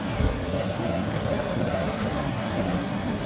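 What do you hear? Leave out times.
Steady drone of a vehicle in motion: a constant engine hum under an even rushing noise, with only small changes in level.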